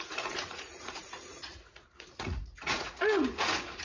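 Foil potato chip bags rustling and crackling as they are handled, in short clusters of crinkly clicks in the second half. A brief vocal sound with a falling pitch comes about three seconds in.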